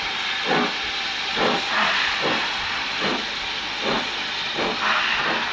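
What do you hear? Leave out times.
BR Standard Class 4MT 4-6-0 steam locomotive 75027 starting a train away.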